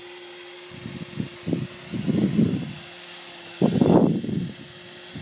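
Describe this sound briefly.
Electric Blade 450 RC helicopter flying low: a steady rotor hum with a high, drill-like motor whine. Two louder spells of rushing noise come through.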